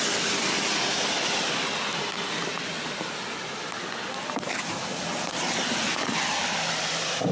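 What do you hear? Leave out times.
Cars passing on a rain-soaked street, their tyres hissing through the water in long swells, with faint engine hum and scattered sharp clicks.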